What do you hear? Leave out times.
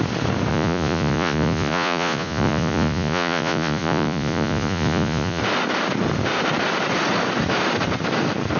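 Electric arc welding on a steel ship hull seam: a loud, steady hissing crackle that starts abruptly and keeps going with only small dips.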